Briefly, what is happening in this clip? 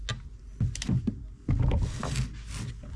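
Metal engine parts and hand tools clinking, knocking and scraping during hands-on disassembly of a Yamaha YZ250F engine on a wooden workbench. The sharp knocks come at irregular moments.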